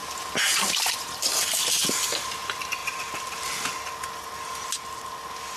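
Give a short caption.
Scattered clicks and rustling from fishing gear being handled over the ice hole.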